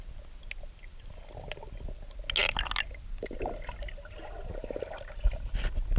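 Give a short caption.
Water sloshing and gurgling around an action camera as it is carried through the water by a swimmer, with irregular short splashes.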